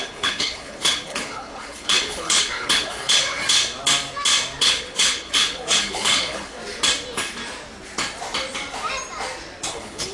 derb Anboub. Quartier Barroudyine. Médina، Marrakesh, Marokko - street corner near metal workers
leaving the metalworkers' area, stand on a street corner in front of a drugstore and a boutique with stuff. Recorded with Sony PCM D-100 with built-in microphones.